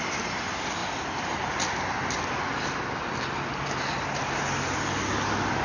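Road traffic: cars driving past on a busy road, a steady wash of engine and tyre noise, with one vehicle's engine hum growing stronger in the second half.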